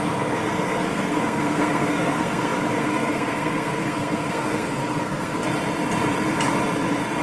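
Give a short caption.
Steady rushing hiss of an LPG gas ring burner firing under a wok of simmering chicken broth, with a faint steady hum under it.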